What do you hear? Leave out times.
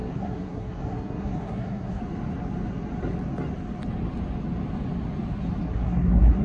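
JR 313 series electric train running, heard from the driver's cab: a steady rolling rumble with a faint steady whine.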